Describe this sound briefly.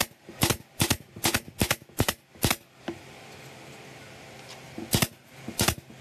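Pneumatic nail gun firing nails through pine cleats into pallet boards.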